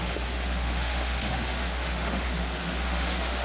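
Mercury outboard motor running steadily at low speed, a constant low hum, with water rushing and splashing along the hull.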